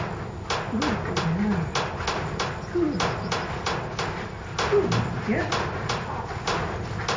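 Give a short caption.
Insects calling.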